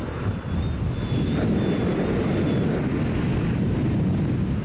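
Wind rushing over the skydiver's camera microphone in freefall: a loud, steady, low rushing noise.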